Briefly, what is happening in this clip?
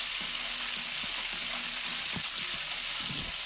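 Shrimp paste (terasi) frying in hot oil in an aluminium wok over low-to-medium heat: a steady sizzling hiss, with light scraping strokes from a metal skimmer stirring it.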